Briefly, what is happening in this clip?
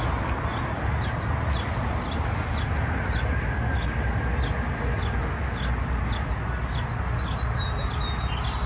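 Outdoor ambience: a low wind rumble on the microphone, footsteps crunching on gravel in an even walking rhythm, and birds chirping.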